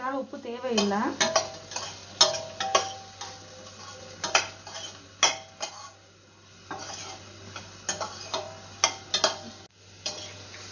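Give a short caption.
Spatula stirring and scraping stir-fried vegetables in a stainless steel pot, with many quick clicks of the spatula against the pot and a light frying sizzle.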